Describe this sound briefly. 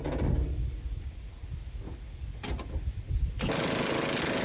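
Impact wrench hammering on a truck-cab suspension bolt: two short bursts.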